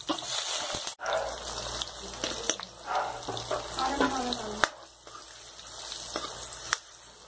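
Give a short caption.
Cumin seeds and raw mango pieces sizzling in hot oil in a kadhai, stirred with a steel ladle that clicks against the pan a few times.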